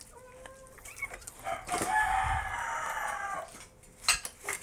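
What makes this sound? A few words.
rooster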